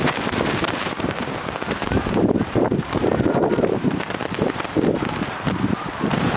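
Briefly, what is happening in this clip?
Steady wind rumble and buffeting on an outdoor camera microphone, with faint shouts from the pitch coming through now and then.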